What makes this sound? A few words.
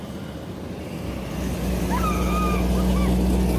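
scooter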